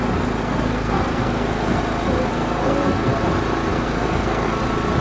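Boat engine running steadily, a constant low rumble.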